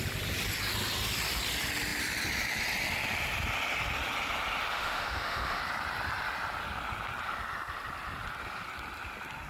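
A car passing on a wet, slushy road: tyre hiss swells about a second in, then falls in pitch and slowly fades as it drives away.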